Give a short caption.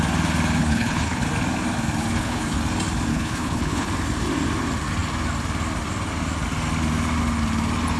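Steady low engine or motor hum, running without a break and with a slight wavering in pitch.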